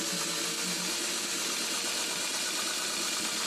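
Domestic sewing machine running steadily, stitching through the layers of a quilt during free-motion quilting of swirl designs.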